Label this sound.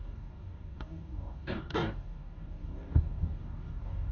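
computer mouse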